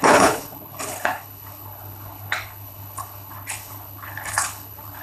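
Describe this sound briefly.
Metal clinks and clicks from a rubber-wrapped friction-drive spindle and its freewheel sprocket being handled.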